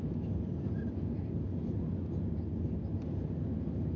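Steady low rumble of jet engines and rushing air inside the passenger cabin of an easyJet Airbus A320-family airliner climbing after takeoff.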